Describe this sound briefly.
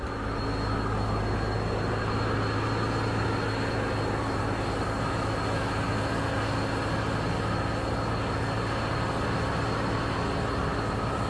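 Almond sweeper's engine and blower fan running steadily: a constant rush of blown air over a low engine drone, with a faint high whine.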